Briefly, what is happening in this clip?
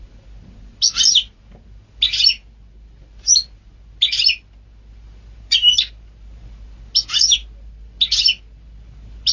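Goldfinch × canary hybrid (goldfinch mule) calling.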